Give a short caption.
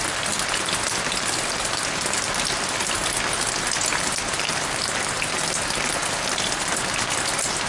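Steady light rain falling on a wet paved path and into a shallow puddle, a constant hiss spotted with many small drop ticks.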